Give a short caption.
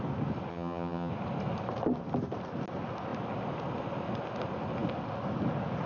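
Onewheel Pint rolling along a paved path: a steady rush of tyre noise and riding wind over the action camera, with scattered small ticks from the surface.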